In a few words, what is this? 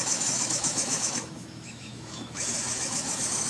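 RC truck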